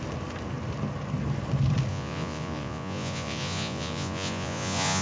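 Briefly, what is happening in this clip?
Rain hitting the windshield of a 1985 Cadillac Cimarron driving on a wet road, heard inside the cabin over a steady low rumble of road and wind noise.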